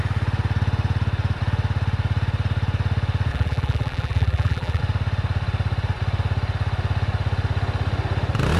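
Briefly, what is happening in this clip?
Honda CB190SS's single-cylinder engine heard at the exhaust silencer: it idles steadily.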